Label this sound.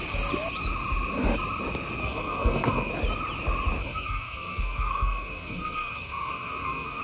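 birds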